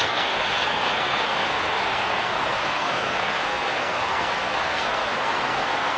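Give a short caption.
Steady hiss of a trail camera's microphone recording an empty night scene.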